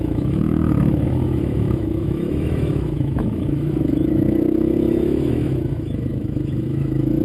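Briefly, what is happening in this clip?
Honda dirt bike's engine running continuously while riding, its pitch rising and falling as the throttle is opened and closed.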